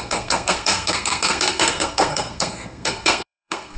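Metal spoon clinking and tapping against the side of a glass bowl in quick, even strokes, several a second, while stirring a foamy slime mixture. The sound breaks off for a moment near the end.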